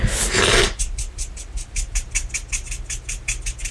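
Marker tip flicked in quick short strokes across white cardstock: faint light scratches, about five a second. A short breath comes in the first second.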